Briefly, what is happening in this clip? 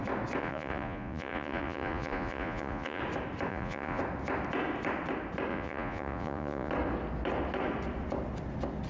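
Kitchen knife julienning a carrot on a plastic cutting board.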